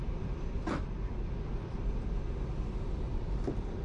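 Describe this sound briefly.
Steady low hum and rush of an Airbus A340-600 cabin on the ground, its air-conditioning running, with a few sharp clicks and knocks.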